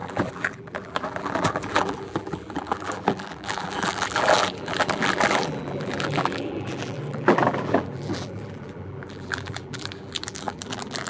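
Cardboard trading-card box opened and foil-wrapped card packs handled and torn open: dense crinkling and crackling of foil with quick clicks and rustles, louder in bursts.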